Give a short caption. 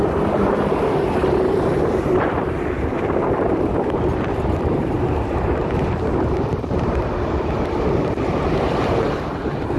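Steady rush of a moving passenger train with wind buffeting the microphone, and a few faint clicks.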